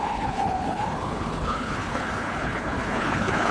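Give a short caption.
Police van siren going past: a falling wail.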